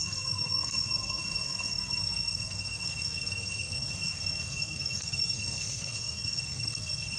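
Steady, unbroken high-pitched insect drone over a low rumble of background noise, with a few faint clicks. The sound drops out completely for half a second at the start.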